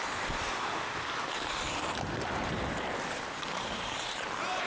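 Hockey skate blades scraping and gliding on rink ice as the skater wearing the camera moves, a steady hiss, with wind rushing over the microphone. A few sharp clacks stand out, typical of sticks and puck on the ice.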